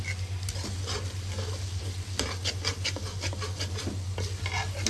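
Long steel spoon scraping and stirring potatoes and radish pods as they dry-fry in an aluminium pot without water, in short repeated scrapes with a light sizzle. A steady low hum runs underneath.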